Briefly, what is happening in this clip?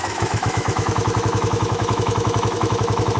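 Honda TRX125 ATV's small single-cylinder four-stroke engine running with a fast, even firing beat, running a little better on new Tygon fuel lines.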